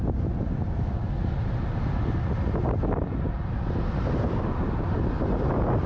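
Wind buffeting the microphone of a camera mounted on a road bicycle in motion: a steady, loud low rumble of rushing air.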